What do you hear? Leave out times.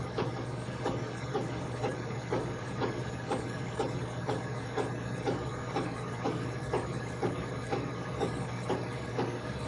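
Metal lathe turning down a jet pump drive shaft, its motor humming steadily while the cutting tool takes a cut.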